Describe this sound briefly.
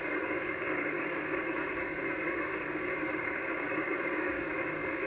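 Icom HF transceiver's speaker putting out steady 80-metre band static, an even hiss with faint steady tones in it: the receiver's noise heard between transmissions while no station is talking on the sideband net.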